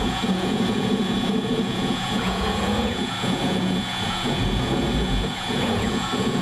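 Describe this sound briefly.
CNC router spindle running with a steady high whine while a fine single-flute carbide V-bit engraves text into aluminium composite panel. Under the whine, the axis motors whir in a lower tone that keeps changing as the head moves from stroke to stroke.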